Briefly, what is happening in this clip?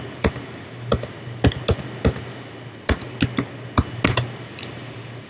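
Typing on a computer keyboard.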